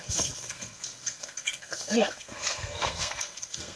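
A single short call from a pet, pitched with harmonics, about halfway through. Faint clicks and rustling around it.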